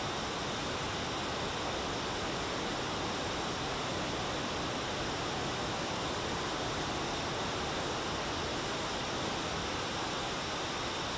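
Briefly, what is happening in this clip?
JetCat turbine of a Boomerang Elan model jet running in flight, heard from a camera on the airframe as a loud steady rush of engine and air noise with a faint high whine over it.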